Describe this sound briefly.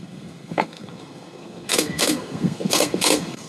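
Pneumatic brad nailer firing nails into wooden chair slats: sharp single shots, mostly in quick pairs.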